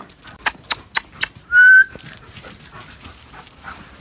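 Briard puppies at play: four quick sharp clicks about a quarter-second apart, then a short, high-pitched puppy yelp rising slightly in pitch, the loudest sound.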